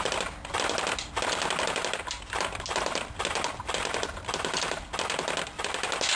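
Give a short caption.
Airsoft AK-47S rifle firing full-auto at a box.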